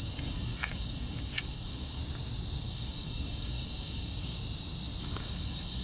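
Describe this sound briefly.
Steady high-pitched buzzing chorus of night insects such as crickets, with a few scattered sharp clicks.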